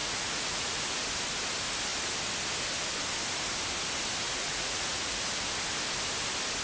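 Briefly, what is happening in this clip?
Television static: a loud, steady white-noise hiss.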